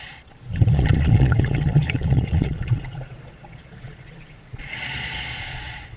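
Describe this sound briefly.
Scuba diver breathing through a regulator underwater: each breath is a short hiss on the inhale.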